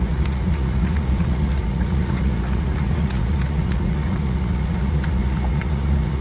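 Maltese mother dog licking her newborn puppy: scattered soft wet clicks and smacks over a steady low hum.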